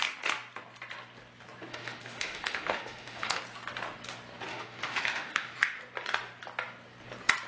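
Plastic toy packaging crinkling and crackling as it is pulled, torn and cut open by hand and with scissors, in a string of short crackles and clicks.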